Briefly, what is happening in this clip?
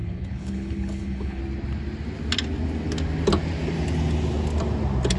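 Ratcheting wrench clicking in short, irregular strokes with light metal clinks as a 12 mm coil-pack bolt is worked loose, over a low steady hum.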